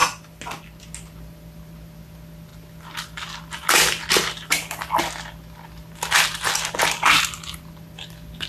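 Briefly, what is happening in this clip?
Hard plastic craft storage cases being handled.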